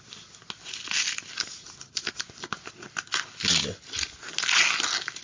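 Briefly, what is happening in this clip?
A paper envelope being torn open by hand.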